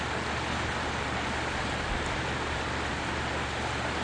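Steady rush of a shallow river flowing over rocks.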